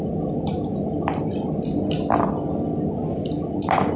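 Pomegranate being pried apart by hand: a handful of short, scattered crackles and squishes as rind and seeds are pulled loose, over a steady low hum.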